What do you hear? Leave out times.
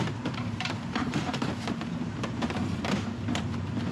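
Scattered light clicks and taps of a solar panel cable and its connectors being handled and uncoiled, over a steady low hum.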